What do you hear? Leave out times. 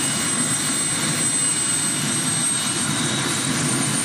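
Bell 206 JetRanger III helicopter running on the ground, its Allison 250 turboshaft giving a steady high whine over the rush of the turning rotor.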